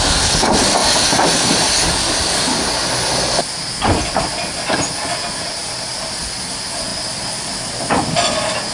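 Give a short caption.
Quarry Hunslet saddle-tank steam locomotive hissing steam from its open cylinder drain cocks.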